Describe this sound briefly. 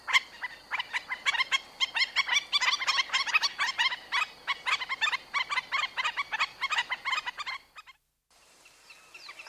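Shorebird calls in several short sections.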